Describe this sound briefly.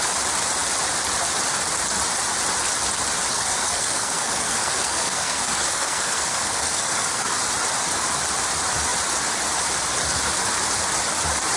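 Heavy rain falling steadily, a dense even hiss of drops with no breaks or thunderclaps.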